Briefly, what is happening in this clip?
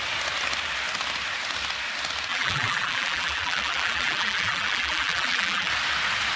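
HO scale model freight trains rolling on sectional track close by.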